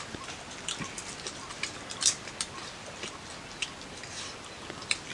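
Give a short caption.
Close-up eating sounds of a person chewing and smacking on grilled fish: a run of short, irregular clicks and crackles.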